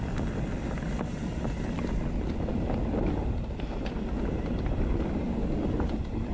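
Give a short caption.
Mountain bike rolling slowly along a trail: tyre noise with rattles and knocks from the bike. Wind buffets the helmet camera's microphone.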